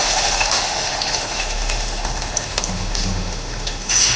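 Marinated chicken 65 pieces sizzling as they are dropped into hot oil to deep-fry, the sizzle surging again about four seconds in as another piece goes in. A few light clicks of a spoon against the pan.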